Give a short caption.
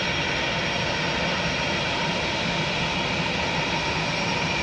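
Airliner engines running steadily as the plane taxis at low speed, a constant whine over a broad rushing noise.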